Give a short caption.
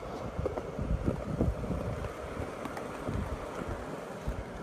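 Skateboard wheels rolling on concrete, with sharp clacks of tail pops and landings at irregular intervals, and a stretch of the trucks grinding along a metal rail.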